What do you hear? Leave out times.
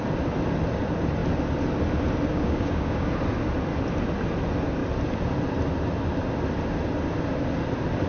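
Steady low rumble of a car's engine and tyres on the road, heard from inside the cabin while driving at an even speed.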